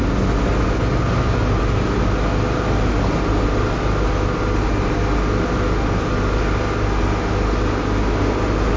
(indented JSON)
{
  "title": "berlin: friedelstraße - the city, the country & me: sewer works",
  "date": "2014-01-27 10:18:00",
  "description": "drone of sewer works site\nthe city, the country & me january 27, 2014",
  "latitude": "52.49",
  "longitude": "13.43",
  "altitude": "46",
  "timezone": "Europe/Berlin"
}